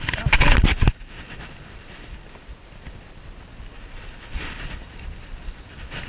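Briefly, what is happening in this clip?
Handling noise as a landed striped bass is picked up and carried: rustling and scuffing of clothing and hands.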